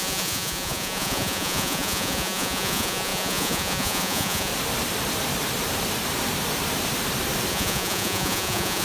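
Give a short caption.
Whitewater of Avalanche Creek rushing through a narrow rock gorge: a loud, steady rush of water.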